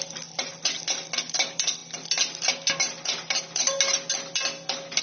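A metal spoon stirring cashews frying in ghee in an aluminium pressure cooker, scraping and clinking against the pan bottom in quick, even strokes, about three or four a second.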